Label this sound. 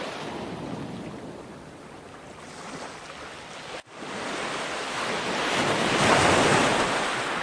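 ocean waves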